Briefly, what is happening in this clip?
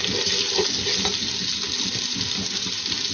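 Corn kernels sizzling in hot oil in a pan as a spatula stirs them.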